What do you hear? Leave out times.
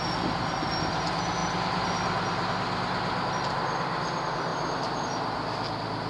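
Crane engine running steadily while the crane holds a sailboat in its slings.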